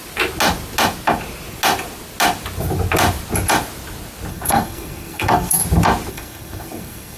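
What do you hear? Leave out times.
Sharp clicks and knocks in short irregular runs.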